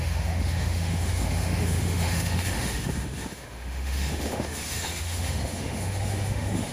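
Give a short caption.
Dump truck's diesel engine running with its bed raised, as a load of earth and rocks slides out and tumbles onto the pile.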